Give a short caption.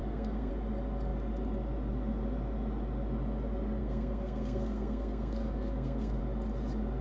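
Steady mechanical hum, like a workbench fan running.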